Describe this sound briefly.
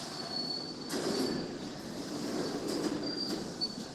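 R62 subway car pulling in on the shuttle's curved track: a steady rumble of wheels on rail, with thin high wheel squeal coming and going as it takes the curve.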